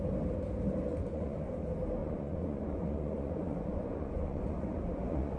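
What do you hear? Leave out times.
Bombardier 5000-series Chicago 'L' rapid-transit car running at speed, heard from inside the car: a steady rumble of wheels on rail.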